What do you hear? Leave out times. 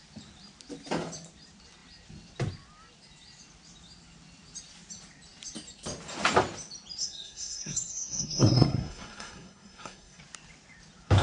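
A plastic kayak and gear being loaded onto a ute's tray: a series of separate thumps and knocks.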